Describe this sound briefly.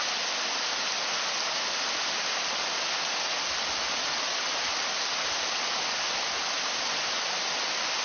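Small waterfall cascading over rocks into a stream pool.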